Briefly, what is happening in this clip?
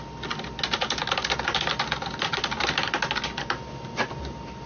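Typing on a keyboard.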